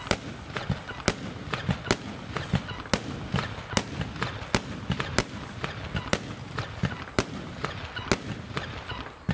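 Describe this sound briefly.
Röder "Marienburg" compound firework battery firing shot after shot.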